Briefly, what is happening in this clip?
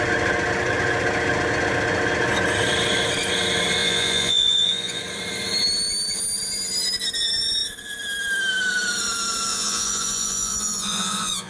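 Drill press running an adjustable reamer through a hole in a Harley 45 flathead cylinder head, the reamer squealing like chalk on a board with shrill tones that slide up and down. The chatter is wearing out the brand-new reamer.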